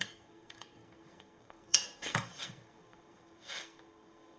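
Metal clinks and knocks as a steel turnbuckle hook and trampoline spring are handled against square aluminium tubing: a couple of sharp clinks at the start, a cluster of them a little after one and a half seconds in, and a softer scrape about three and a half seconds in.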